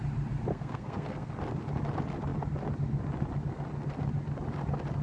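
Wind buffeting the phone's microphone over the steady low drone of a ship's engine.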